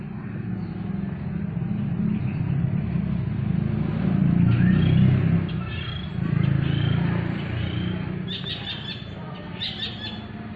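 Small birds chirping in short repeated calls, with two quick flurries of chirps near the end, over a steady low rumble.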